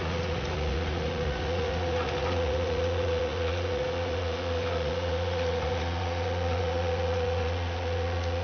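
Cat 308D mini excavator's diesel engine running steadily under work, with a constant low hum and a steady whine that holds one pitch throughout.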